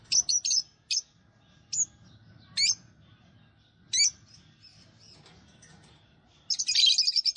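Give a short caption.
Lovebirds calling: five separate sharp, shrill chirps.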